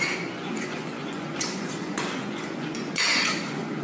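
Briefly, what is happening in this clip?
Metal dog bowl clinking as a dog eats from it and the bowl is handled: about six short, sharp metallic clinks.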